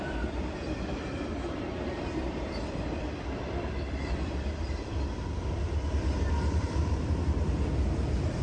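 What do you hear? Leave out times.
Freight train of autorack cars rolling past close by.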